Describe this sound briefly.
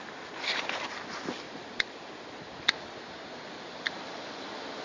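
Hand pruning snips clicking shut as peppers are cut from the plant: about half a dozen sharp clicks spaced irregularly.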